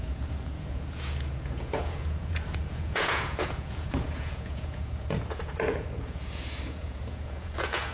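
Whiteboard marker and magnetic boat pieces knocking against a whiteboard and its tray: a string of separate sharp clacks, the loudest a little under three and a half seconds in, over a steady low hum.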